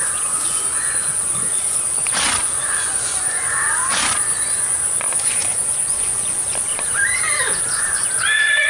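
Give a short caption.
Outdoor paddock ambience around a pony eating hay: scattered short bird-like chirps, a steady high-pitched whine and a few soft knocks.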